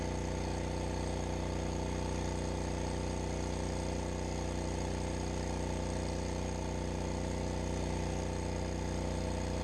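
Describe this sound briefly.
Brush truck's pump engine running steadily under the hiss of a hose stream spraying water.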